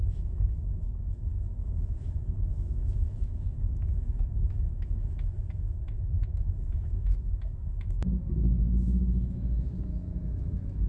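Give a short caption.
Inside a moving car's cabin: steady low rumble of the engine and tyres on the road, with a few faint clicks.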